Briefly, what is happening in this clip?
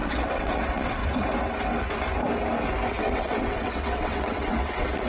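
The spring motor and cylinder mandrel of a 1906 Edison Standard phonograph running, with the reproducer riding the wax cylinder.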